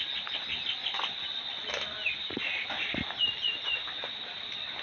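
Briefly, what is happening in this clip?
Outdoor yard ambience: a steady high insect drone, with short falling bird chirps scattered through and the crunch and rustle of footsteps on dry leaves.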